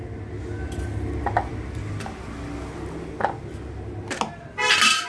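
Kitchen vegetable chopper being worked on chunks of tomato, onion and green chilli. There is a low steady hum with a few light clicks for about four seconds, then a loud harsh whirr near the end.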